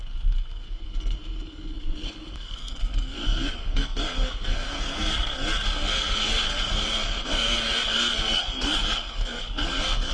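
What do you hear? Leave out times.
Enduro motorcycle engine revving up and down in pitch as the bike climbs over rough, rocky ground, with clattering and a low rumble of wind on a helmet-mounted microphone.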